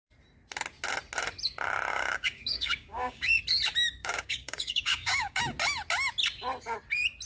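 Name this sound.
myna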